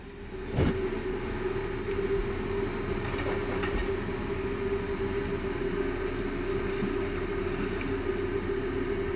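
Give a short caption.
Drilling rig floor machinery running.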